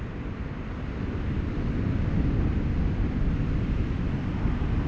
Cooks Landing, Atiu Island, Cookinseln - Pacific at midnight, high tide
Waves on the beach at a place that was signposted "Cooks Landing".It is said that James Cook first set foot on Atiu somewhere in this area. At the night of the recording there were, apart from myself, no intruders. The beach was alive with hermit crabs. The roar of the surf on the outer reef at high tide sets the background for the softer splashing and rushing of the waves on a beach consisting of seashell fragments, coral rabble and coral sand. Dummy head Microphopne facing seaward, about 6 meters away from the waterline. Recorded with a Sound Devices 702 field recorder and a modified Crown - SASS setup incorporating two Sennheiser mkh 20 microphones.
Kūki Āirani, 31 July 2012, 00:08